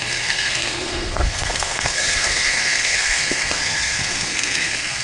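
Small model train locomotive running along the track: a steady whirring hiss of its electric motor and wheels on the rails, with a few faint clicks.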